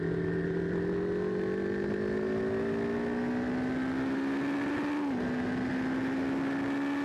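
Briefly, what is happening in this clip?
Sport motorcycle engine heard from onboard at track speed, its pitch rising and falling with the throttle through the corners in third gear.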